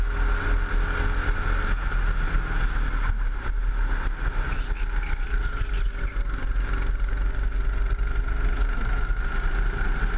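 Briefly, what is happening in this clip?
Go-kart engine running continuously at speed, its pitch rising and falling through the corners, over a heavy, steady low rumble.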